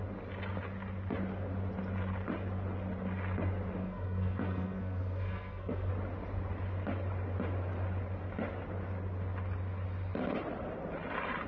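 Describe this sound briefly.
Fireworks going off.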